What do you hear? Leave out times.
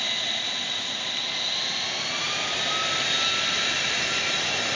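Boeing 747 freighter's jet engines spooling up for takeoff.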